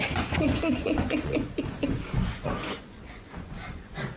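Australian cattle dogs play-fighting: a quick run of short whining yips, with scuffling on the floor. It starts suddenly, eases off briefly, and picks up again near the end.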